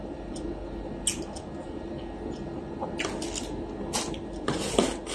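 Close-up eating sounds: a few sharp mouth clicks and smacks while chewing food eaten by hand, with a louder, hissier stretch of about a second near the end.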